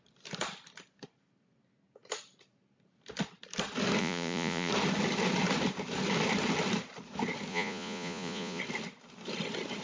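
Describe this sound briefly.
Several clicks and knocks as the food processor is handled.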